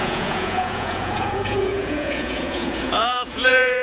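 Steady vehicle and road noise as a tanker truck drives past close by, with a dense rushing haze throughout. About three seconds in, a person's voice calls out twice.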